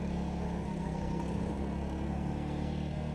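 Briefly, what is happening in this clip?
Rental go-kart engine heard from the driver's seat while lapping. The revs rise and fall repeatedly as it accelerates and slows.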